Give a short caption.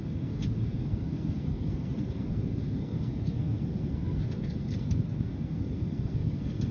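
Steady low rumble inside the cabin of a Boeing 737-800 descending to land: its CFM56 jet engines and the air rushing past the fuselage. A few faint clicks sound over it.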